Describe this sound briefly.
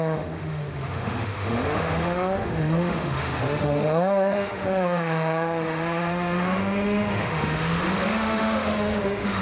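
Mitsubishi Lancer Evolution rally car's turbocharged four-cylinder engine revving up and down over and over as the car slides through the turns, with its tyres skidding on the wet surface.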